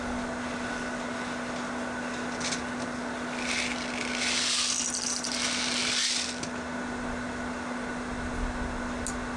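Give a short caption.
Handling noises from a WE SCAR gas-blowback airsoft rifle and its magazine: a few sharp clicks and two pairs of short hissing bursts.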